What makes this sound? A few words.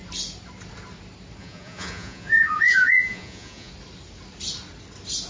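myna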